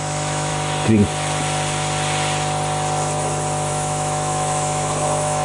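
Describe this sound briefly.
Hot air soldering station blowing steadily at 340 °C on mild airflow, a constant hum with airflow hiss, as its nozzle heats an LGA775 CPU socket pin to melt the solder and free the pin.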